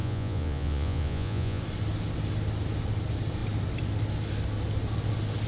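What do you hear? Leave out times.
Steady low drone of a ship's machinery, an even hum that holds without change throughout.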